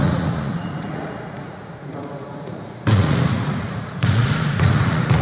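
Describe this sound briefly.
A basketball bouncing on a wooden gym floor during a game.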